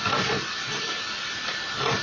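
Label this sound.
paper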